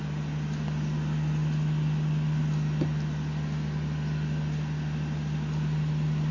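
Steady low machine hum at one fixed pitch, with a single faint click about two and a half seconds in.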